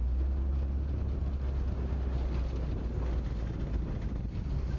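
Engines of WWII military vehicles in convoy running with a steady, loud low rumble.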